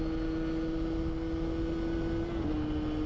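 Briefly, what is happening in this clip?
Rieju MRT 50 motorcycle's two-stroke 50cc single (Minarelli AM6) with its derestricted stock exhaust, running at a steady cruise with a high, buzzing engine note that slowly climbs in pitch.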